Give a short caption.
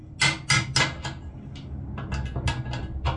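Small steel chisel levering at the riveted steering-lock cover on a steel motorcycle frame head: sharp metal clicks and scrapes in two quick clusters of about four.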